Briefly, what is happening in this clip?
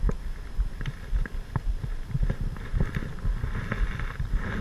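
Close handling noise as a small bass is unhooked by hand: scattered light clicks and knocks from fingers, hook and plastic popper fly, over a low wind rumble on the microphone.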